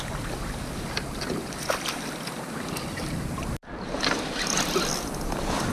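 Wind buffeting the microphone over small waves lapping around a kayak, with faint scattered light clicks. The sound cuts out for an instant about three and a half seconds in.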